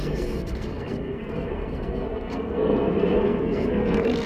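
Steady low outdoor rumble, growing louder about three seconds in.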